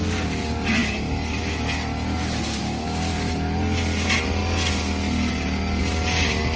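Two-stroke '328' brush cutter with a metal blade running steadily at high speed, cutting tall dry grass. Short hissing swishes come several times as the blade sweeps through the clumps.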